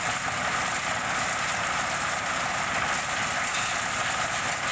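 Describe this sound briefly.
Twelve-blade organic-waste chopper driven by a small single-cylinder diesel engine, running steadily at working speed while it shreds organic waste for compost, with a few faint knocks.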